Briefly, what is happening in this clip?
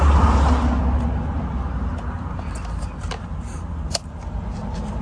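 A few small sharp clicks of a flathead screwdriver prying at the plastic airbag connectors on the back of a steering-wheel airbag module.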